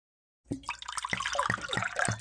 Filling different glasses (small, medium and large) with liquid.